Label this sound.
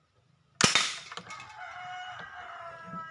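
toy gun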